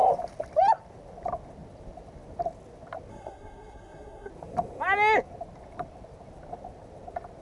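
Water splashing and knocking on a kayak as a largemouth bass is hauled out of the water by hand. There is a splash near the start, scattered short knocks, and a man's rising wordless exclamation about four and a half seconds in, over steady wind and water noise.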